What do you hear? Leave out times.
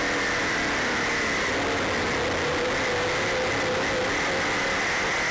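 Super late model dirt race car's V8 engine running at racing speed, heard very loud from inside the car. Its note rises and falls several times as the driver gets on and off the throttle around the track.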